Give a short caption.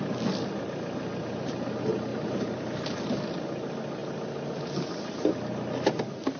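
Safari vehicle's engine running as it creeps forward over rough ground, with scattered knocks and rattles from the body.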